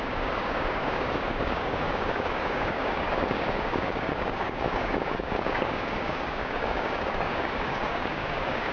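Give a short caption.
Torrential rain pouring down on a city street and pavement, a loud, steady, dense hiss of countless drops hitting wet ground.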